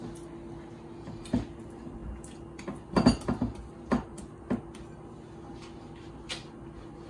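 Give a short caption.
Scattered knocks and clinks of bowls and utensils being handled on a kitchen counter, coming in clusters with pauses between, over a faint steady hum.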